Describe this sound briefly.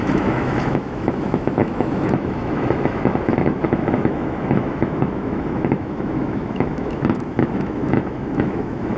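Fireworks display: a dense, continuous barrage of shells bursting, sharp bangs and crackles overlapping with no pause.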